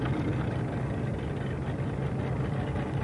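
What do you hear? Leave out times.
Boat engine running steadily at low speed: a low, even hum with a fainter steady tone above it, over a wash of wind and water noise.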